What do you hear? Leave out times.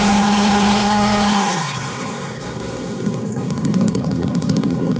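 Zenoah G340AV 33.3 cc two-stroke chainsaw running with the chain free: it idles.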